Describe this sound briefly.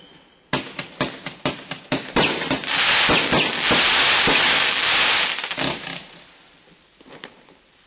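A 30-shot consumer fireworks cake (Winda's Purple Power) firing: a long string of sharp launch thumps and bursts in uneven volleys.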